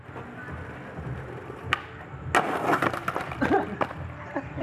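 Skateboard wheels rolling on concrete, a sharp click about two seconds in, then a loud clattering crash of board and rider hitting the pavement as the trick fails, with scattered knocks after it as the board settles.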